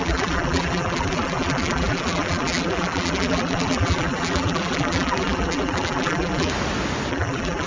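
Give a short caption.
Mountain stream in heavy flow, swollen by days of rain, rushing over boulders and small falls.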